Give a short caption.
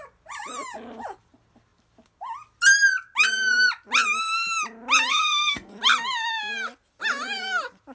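Dutch Shepherd puppies whining, yelping and growling at play, many short rising-and-falling cries in quick succession.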